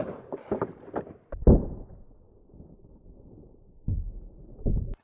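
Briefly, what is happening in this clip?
Aftermath of a 12-gauge shotgun slug shot from a Benelli M4.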